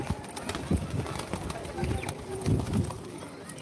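Pigeons moving about close by, with scattered sharp clicks and a few low thuds.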